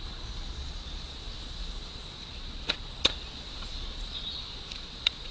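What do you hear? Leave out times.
Carrion crow pecking at seeds in a feeding tray.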